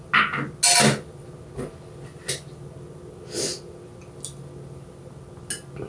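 Chicken noodle soup being eaten close up: a short burst and then a loud slurp in the first second or so, followed by a few soft clicks and mouth sounds from the spoon and bowl.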